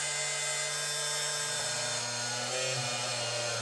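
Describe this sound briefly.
Small electric drill spindle whining steadily as it cross-drills a hole through a steel shaft held in a lathe chuck, its pitch stepping down and up a few times under load.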